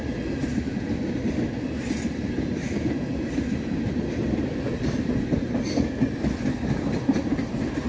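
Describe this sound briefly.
Freight train tank cars rolling past on the track: a steady rumble with the wheels clicking irregularly over the rail joints.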